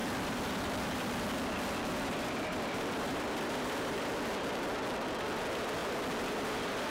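Fireworks finale barrage: so many aerial shells bursting at once that the bangs merge into one loud, unbroken rumble.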